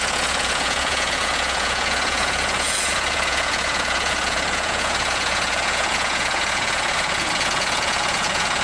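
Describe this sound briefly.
Scania R580's V8 diesel engine idling steadily, a low hum under broad engine noise.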